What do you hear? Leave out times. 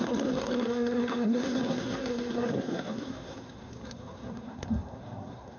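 A steady hum.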